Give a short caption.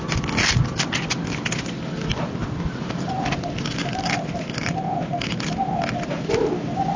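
Brittle dalgona honeycomb candy cracking and snapping as it is carved with a needle and broken apart by hand on baking paper: many sharp little cracks and crinkles, irregularly spaced.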